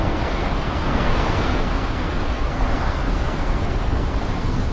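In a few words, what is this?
ocean surf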